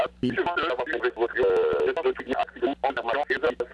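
Speech only: a man talking in French over a telephone line.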